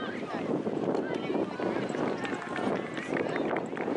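Indistinct voices of players and onlookers calling across an open playing field, broken by a few sharp knocks, the loudest about a second in and near the end.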